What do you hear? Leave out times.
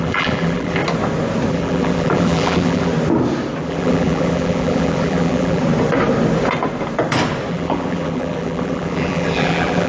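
Scattered wooden knocks and clicks as the wooden cover board above a church organ's pedalboard is handled and lifted off, exposing the pedal trackers.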